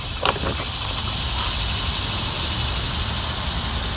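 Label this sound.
plastic funnel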